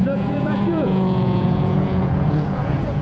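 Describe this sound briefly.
Several small race cars' engines revving hard around a dirt track, their pitch climbing under acceleration and dropping as the drivers lift for the bends.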